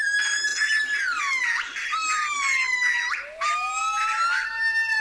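Barbary macaques giving long, high whining calls, three in a row, each sliding down in pitch; near the end a second, lower call overlaps the last one.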